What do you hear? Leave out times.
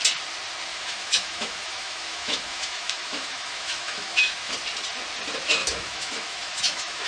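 A raccoon's claws clicking and tapping on a patio table as it climbs up to a plate of food: faint, irregular clicks over near silence.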